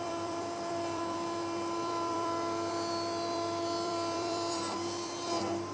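Router in a router table spinning a tongue-and-groove bit at full speed, a steady high whine, as a rail's end grain is fed across the cutter to cut its tongue. About five and a half seconds in the sound briefly gets louder and changes.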